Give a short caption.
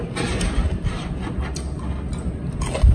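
Scattered light clicks and taps of a metal fork against a ceramic bowl and a steel tabletop as a baby monkey handles and bites on it.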